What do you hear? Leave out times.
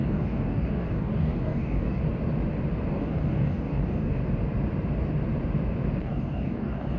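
Water pouring through the open spillway gates of the Sardar Sarovar Dam: a loud, steady rushing of falling water as floodwater is released.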